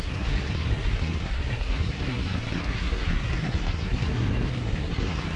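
Wind buffeting the GoPro Max's microphones as the skydiver flies under an open parachute canopy: a steady low rush of air with no breaks.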